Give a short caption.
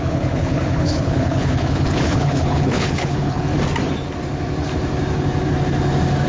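Volvo B7LA articulated bus on the move, heard from inside: a steady low diesel rumble with a whine that drifts up in pitch several times, and scattered sharp rattles and clicks from the body.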